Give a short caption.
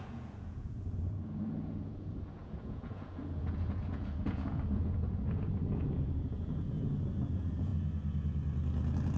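Rally car's engine running loud with a deep rumble, its pitch stepping up and down with the throttle.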